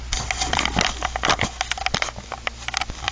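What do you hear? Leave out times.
Handling noise on the camera itself: a run of irregular taps, knocks and rubbing as the wet lens is wiped.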